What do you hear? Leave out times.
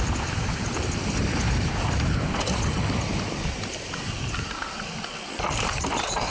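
Cube Stereo full-suspension mountain bike descending a dirt trail at speed: wind buffeting the camera microphone over the rumble of knobby tyres on dirt and roots, with frequent knocks and rattles from the bike over bumps.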